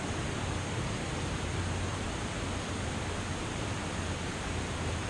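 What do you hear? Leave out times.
Steady rush of river water spilling over a mill dam, an even, unbroken noise with a low rumble underneath.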